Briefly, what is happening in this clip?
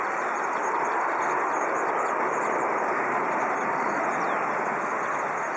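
Boeing 737's CFM56 turbofan engines running at low thrust with a steady rushing noise.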